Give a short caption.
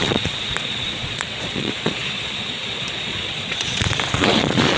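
Dry grass stalks rustling and crackling as a hand pushes through them.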